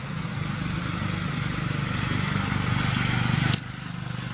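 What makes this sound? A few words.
engine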